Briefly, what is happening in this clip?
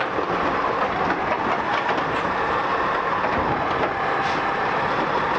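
Peterbilt 320 garbage truck running with its engine held at a raised, steady speed and a steady whine from the hydraulics of its Dadee Scorpion automated side-loader arm.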